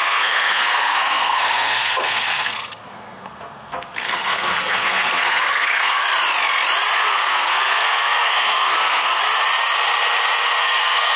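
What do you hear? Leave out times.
Electric drill boring out a tailgate strap bracket rivet.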